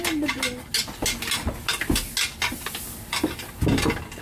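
Antlers rattled and knocked together: a run of clacks and clicks, with one louder knock about three and a half seconds in.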